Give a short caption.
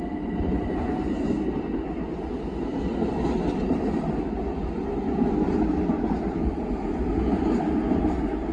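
Long Island Rail Road M7 electric multiple-unit train pulling out and picking up speed.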